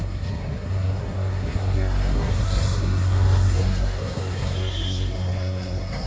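A low, steady engine-like rumble that swells about half a second in and eases near the end, with faint voices around it.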